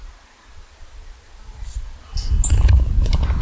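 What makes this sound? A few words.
microphone rumble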